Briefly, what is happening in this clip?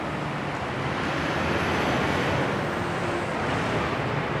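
City street traffic noise.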